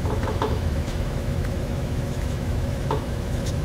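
A few faint, scattered clicks and light taps as hands work a small wooden stick against a cloth-wrapped carbon fiber landing gear leg, over a faint steady hum.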